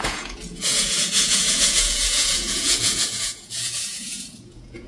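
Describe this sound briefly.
Square resin diamond-painting drills rattling and sliding in a plastic sorting tray as it is shaken to line them up in its grooves.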